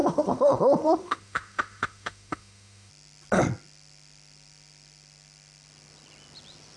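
A man laughing, his laughter trailing off into a few short breathy huffs, then a single short throat-clearing about three and a half seconds in. Faint bird chirps come near the end.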